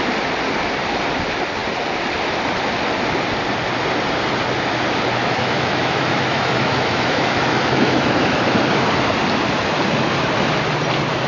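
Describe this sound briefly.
Shallow river water rushing steadily over rocks and small rapids.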